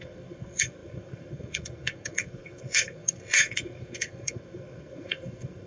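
Scattered light plastic clicks as a small pry tool works the release clips of a plastic touch dimmer control's housing, with two sharp, louder snaps a little past halfway as clips give.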